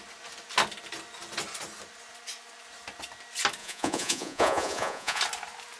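Footsteps on wooden stairs and a concrete floor while a sheet of 3/4-inch plywood is carried, the board bumping and scraping: scattered knocks, one sharp knock about half a second in, and a run of knocks and scraping in the second half.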